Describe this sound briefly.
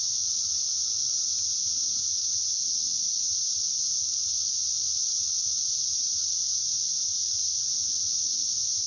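Loud chorus of Brood X periodical cicadas: a steady, high-pitched, unbroken drone from many insects calling at once in the treetops.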